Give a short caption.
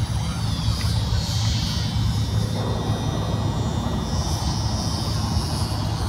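Small electric motor and propeller of a styrofoam remote-control airplane in flight, a faint high whine that rises and falls in pitch as the plane turns and passes, over a steady low rumble.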